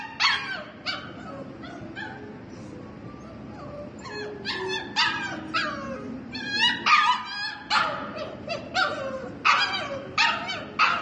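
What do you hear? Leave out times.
Siberian husky puppy whining: a long series of high, pitch-bending cries in runs of closely spaced calls with short pauses between, the cries of a penned puppy wanting to be let out.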